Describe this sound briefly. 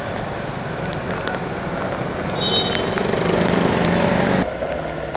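Motorbikes, cars and an auto-rickshaw driving through a flooded street: engines running under the steady wash and splash of tyres through standing water, with scattered sharp clicks.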